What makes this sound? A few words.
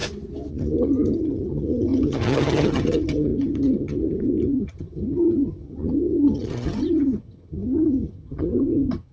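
pigeon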